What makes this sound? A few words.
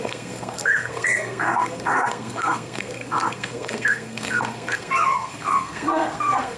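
puppy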